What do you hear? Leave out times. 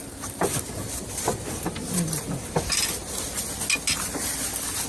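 Scattered light metallic clinks and taps, about a dozen irregular strikes, from hand tools and small engine parts being handled during a small-engine removal.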